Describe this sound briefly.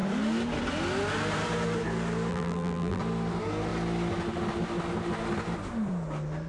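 Drift car engine heard from inside the cockpit, its revs swinging rapidly up and down as the throttle is worked through a slide, with tyre squeal.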